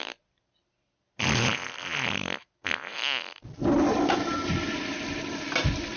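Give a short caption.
A long run of separate fart noises, some short and some drawn out with a buzzing pitch.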